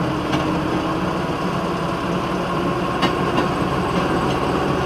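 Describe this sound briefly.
Small rail motorcar (speeder) engine running steadily.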